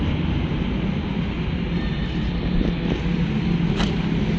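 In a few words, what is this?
ambient noise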